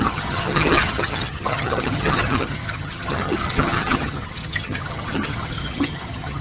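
Irregular water splashing and trickling from a kayak paddle dipping and stroking through shallow water beside a small PVC-pipe boat. The splashes are busiest in the first few seconds and ease off toward the end.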